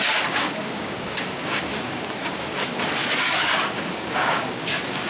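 Shovels scraping and scooping through wet mud and gravel in irregular strokes.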